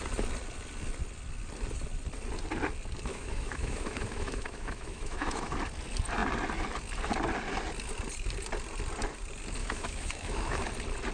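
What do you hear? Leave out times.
Mountain bike descending a rough downhill trail, heard from a camera on the bike or rider: a steady rush of wind buffeting the microphone, with the tyres on dirt and the bike's chain and frame rattling over bumps.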